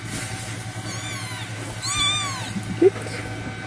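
Munchkin kitten mewing twice, thin high-pitched mews that rise and fall, the second longer and louder than the first; a short low bump follows near the end.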